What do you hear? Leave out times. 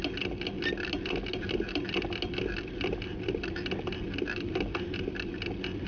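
Bicycle rolling along a paved road, heard through a camera mounted on the bike: a steady low rumble from the tyres and road, with a constant rapid, irregular clicking and rattling as the bike and mount jolt over the surface.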